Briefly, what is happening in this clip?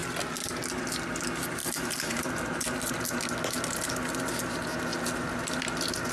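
Raccoons and skunks cracking and chewing peanuts in the shell: many sharp, irregular crunches and cracks, over a steady low hum.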